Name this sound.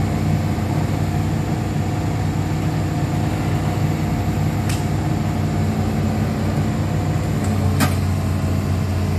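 engine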